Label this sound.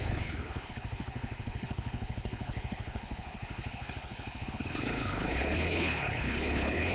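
motorcycle engine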